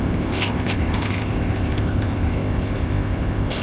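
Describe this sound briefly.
Heavy diesel truck engine idling steadily, with about nine short clicks and scrapes scattered irregularly over it as the air cleaner canister is handled.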